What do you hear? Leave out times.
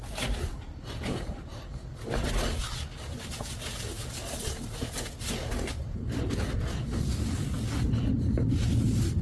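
Sponge rubbing and scrubbing over floor tiles and along the grout joints, wiping off excess grout.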